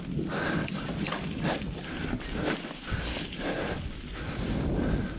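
Footsteps on a sandy, leaf-covered trail, a soft stroke about every half second, with wind rumble on the camera microphone.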